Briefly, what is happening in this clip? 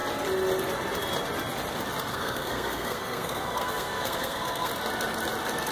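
LGB large-scale model trains running on track.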